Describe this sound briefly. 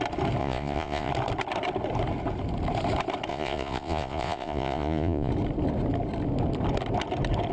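Mountain bike riding over a rough woodland trail, heard through a handlebar-mounted action camera: a steady loud rumble of tyre and wind noise, with dense rattling and knocking from the bike over bumps.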